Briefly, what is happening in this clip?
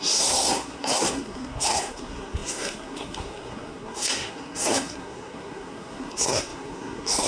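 A person slurping instant cup noodles off chopsticks and chewing.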